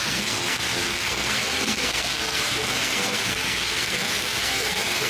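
N-scale model trains running on sectional track, a steady hiss of small wheels and motors that grows louder toward the end as a train passes close by.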